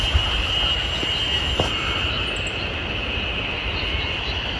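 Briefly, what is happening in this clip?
Outdoor forest ambience: a steady high-pitched trill from a chorus of calling animals, over a low rumble, with a couple of faint clicks.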